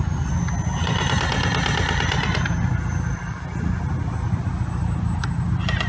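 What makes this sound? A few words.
airsoft gun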